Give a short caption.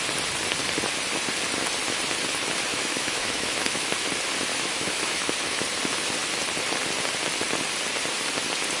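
Steady heavy rain falling on standing floodwater and leafy shrubs: a dense, even hiss of countless drops that barely changes, easing for a moment late on.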